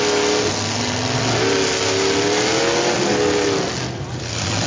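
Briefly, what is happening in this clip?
Several demolition derby cars' engines revving hard over and over, their pitches rising and falling and overlapping, over a steady noisy rush.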